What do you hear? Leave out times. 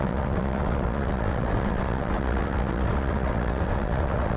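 Steady vehicle running noise, a mix of engine and road or wheel sound.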